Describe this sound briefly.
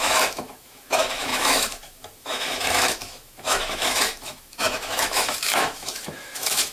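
Close-up sound of a hand gouge cutting into the wooden boat hull, hollowing it out.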